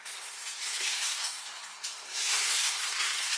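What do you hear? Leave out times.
Pastel pencil scratching across paper in runs of strokes.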